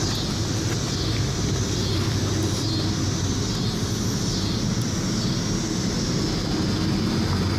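Outdoor ambience: insects chirring in a high band that swells and fades about once a second, over a low, steady rumble of road traffic.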